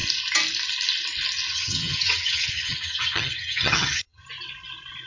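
Onions sizzling as they fry in ghee in a pot, with a few dull knocks. The sound cuts out suddenly about four seconds in and comes back fainter.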